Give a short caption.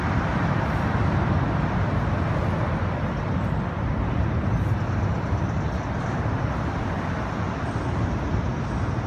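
Steady traffic noise from the elevated highway overhead.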